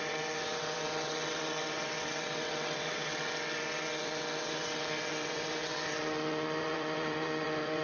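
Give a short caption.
Wadkin Bursgreen UO2 18-inch thickness planer running steadily alongside a dust collector.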